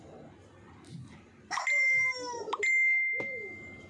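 Two bell-like metallic dings about a second apart. Each is a sharp strike followed by a clear ringing tone, and the second rings on for about a second before fading.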